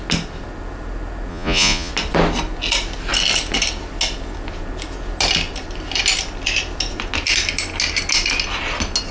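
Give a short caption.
Metal corner clamp being handled: scattered clicks, clinks and rattles as its screw handle is turned and its jaws are loosened to free a plywood corner.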